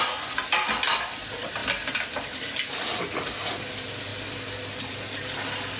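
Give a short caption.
Kitchen tap running into a stainless-steel sink while dishes are washed.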